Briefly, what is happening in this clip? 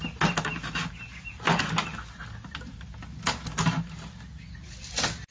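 Thin plastic of a large water jug being cut and handled: scissor snips, crackling and knocking of the plastic.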